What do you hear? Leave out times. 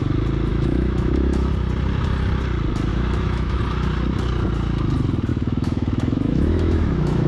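Engine of an off-road vehicle on a trail ride, running continuously under load with the revs rising and falling, amid a light clatter.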